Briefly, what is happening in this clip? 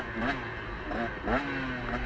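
KTM 125 two-stroke enduro motorcycle engine, heard from the bike, revving up and down again and again under hard throttle.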